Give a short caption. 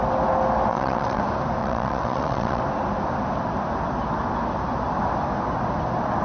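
Steady riverbank ambience: an even rushing hiss throughout.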